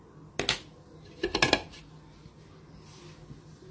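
Kitchen knife knocking on a cutting board while working sliced bitter gourd: one sharp knock about half a second in, then a quick run of several knocks around one and a half seconds in.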